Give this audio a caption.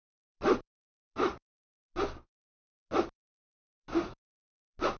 Sound effects > Objects / House appliances
SWSH-Blue Snowball Microphone, CU Swishes, Simulated Using Nails On Plastic Tray 02 Nicholas Judy TDC
Swishes. Simulated using fingernails scratching a plastic tray.